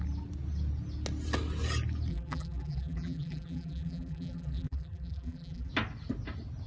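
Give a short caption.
Metal ladle clinking against an aluminium pot and a ceramic bowl as soup is ladled out, with scattered sharp clinks and a few short splashing pours of broth. Birds chirp in the background.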